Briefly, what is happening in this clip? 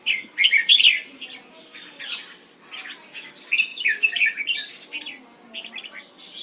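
Red-whiskered bulbul singing.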